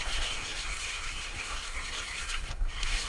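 Baitcasting reel being cranked as a hooked bass is reeled in, a continuous whirring that breaks off briefly about two and a half seconds in, over a low rumble.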